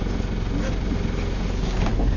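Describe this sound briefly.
Double-decker bus engine idling steadily while the bus stands, heard from inside on the upper deck, with occasional clicks and rattles.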